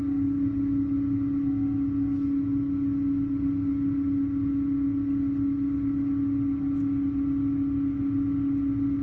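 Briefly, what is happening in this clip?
Steady cabin drone of a Boeing 777-200 taxiing, heard from inside the cabin: one strong unchanging hum with fainter higher tones over a low rumble.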